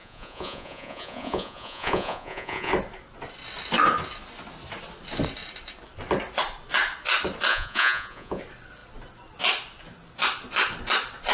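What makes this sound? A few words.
knocking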